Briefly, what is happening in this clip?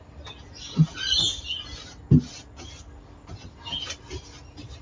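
Birds chirping in short high calls.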